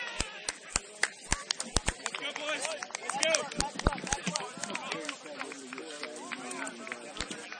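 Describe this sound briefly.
Indistinct shouts and calls from rugby players and sideline onlookers across an open field, several voices overlapping without clear words.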